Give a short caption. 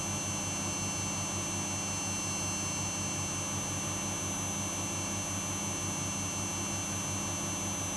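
Hoover Dynamic Next DXOA 68C3R-80 washing machine on an empty spin, its drum turning fast with a steady whine and hum and no change in speed.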